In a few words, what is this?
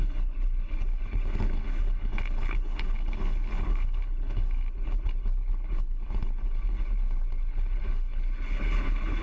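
motorcycle engine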